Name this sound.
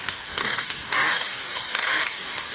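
motorcycle engine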